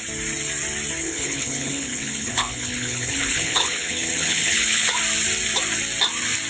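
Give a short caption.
Meat and spices sizzling in hot oil in a wok while a metal spatula stirs them, with many small scrapes and taps of the spatula against the pan.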